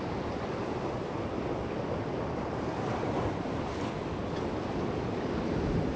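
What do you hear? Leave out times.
Sea surf breaking over and washing around shoreline rocks: a continuous rush of waves.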